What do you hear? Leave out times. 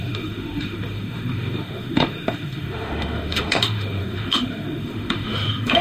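A person eating by hand: chewing, with scattered sharp clicks and smacks of mouth and fingers.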